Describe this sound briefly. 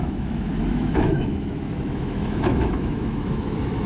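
Peterbilt split-body garbage truck's diesel engine running steadily, with air-brake hisses and many short clanks and knocks.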